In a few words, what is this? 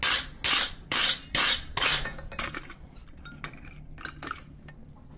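metal scraping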